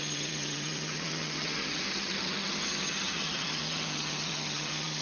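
Triple-turbocharged John Deere superstock pulling tractor's diesel engine running flat out under load as it drags the weight sledge, holding a steady pitch with a high whine over it.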